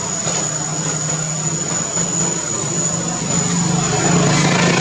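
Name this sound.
motor vehicle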